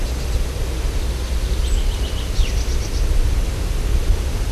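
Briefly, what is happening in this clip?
Woodland ambience: a steady low rumble.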